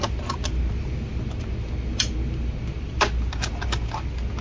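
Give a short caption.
Small precision screwdriver driving tiny screws into a laptop's plastic bottom cover: soft, irregular clicks and ticks of the bit and screws.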